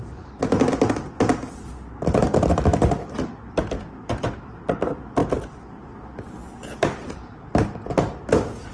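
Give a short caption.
Cardboard box and plastic toy packaging being handled and opened: a run of separate clicks, knocks, crackles and tearing.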